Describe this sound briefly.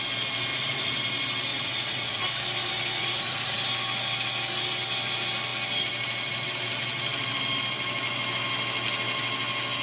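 A shop machine's electric motor running steadily with a high whine over a low hum, starting abruptly just before and not changing in pitch.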